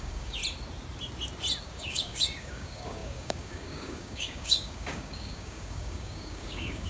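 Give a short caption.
Small birds chirping.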